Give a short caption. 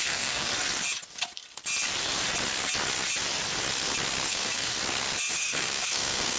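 Roughing gouge cutting bark and green wood off a log spinning on a wood lathe.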